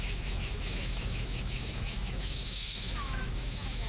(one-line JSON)
{"title": "BiHu Park, Taipei City - Brush", "date": "2014-05-04 11:45:00", "description": "Brush, Clean the floor, Aircraft flying through", "latitude": "25.08", "longitude": "121.58", "altitude": "13", "timezone": "Asia/Taipei"}